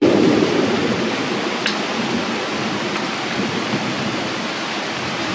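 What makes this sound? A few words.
ambient noise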